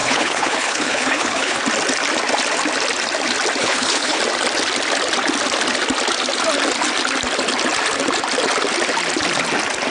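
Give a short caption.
Shallow rocky river flowing and splashing over stones close to the microphone, a steady, even wash of water noise.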